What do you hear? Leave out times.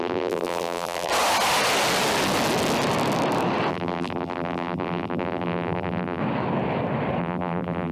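Twin Pratt & Whitney F119 jet engines of an F-22 Raptor at takeoff power.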